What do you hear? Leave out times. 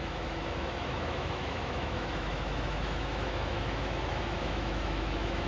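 Diesel engine of a heavily loaded timber truck pulling up a steep dirt road, running steadily under load.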